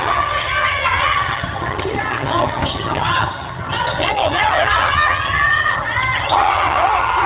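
Live youth basketball play on a hardwood court: the ball bouncing, with many short sneaker squeaks rising and falling on the floor. Voices call out over the play.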